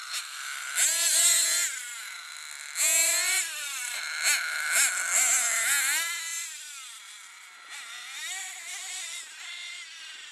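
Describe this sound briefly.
Hot Bodies GTX2 radio-controlled truck's dual .26 nitro engines being driven, revving up and easing off again and again with rising and falling high-pitched sweeps.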